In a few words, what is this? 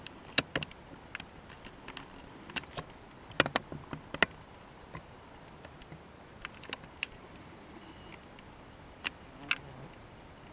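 camera zoom motor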